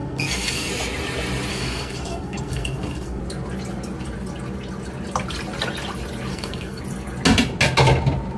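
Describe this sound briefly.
Water being added to a cooking pot over a low steady hiss, with scattered clinks and knocks of pans and utensils.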